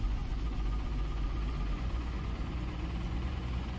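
Bus engine heard from inside the cabin near the front, running with a loud, steady low rumble as the bus drives on.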